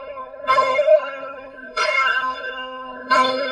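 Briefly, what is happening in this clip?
A swinging church bell, the 1957 Petit & Fritsen bronze bell of 771 mm with strike note C, starting to ring.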